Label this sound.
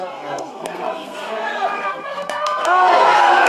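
crowd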